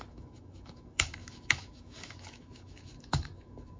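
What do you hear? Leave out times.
Hard plastic parts of a Transformers Leader Class Sandstorm figure clicking and knocking as its legs and feet are handled and moved during transformation: scattered light ticks.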